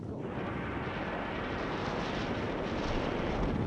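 Steady rushing noise of wind on an action camera's microphone while skiing, mixed with skis sliding over snow, slowly growing a little louder.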